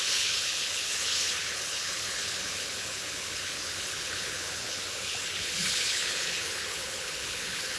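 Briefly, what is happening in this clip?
Steam hissing from the open cylinder drain cocks of GWR Manor-class 4-6-0 locomotive No. 7822 as it moves slowly forward.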